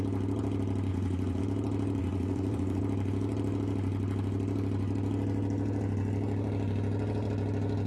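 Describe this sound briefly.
Z200X motorcycle engine with an Akrapovic M1 exhaust, idling steadily at an even pitch.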